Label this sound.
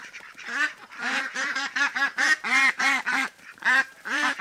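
duck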